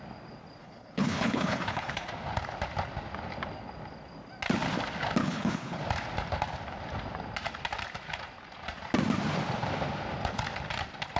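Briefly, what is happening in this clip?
Fireworks display: aerial shells bursting in a steady volley.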